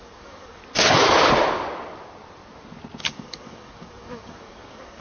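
A single shot from a .44-calibre black-powder percussion revolver firing a paper-cartridge load, about half a second in, its report ringing away over about a second. A few faint sharp mechanical clicks follow.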